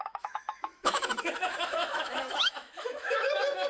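A group of people laughing together: a quick run of short laughs in the first second, then several voices laughing loudly at once from about a second in.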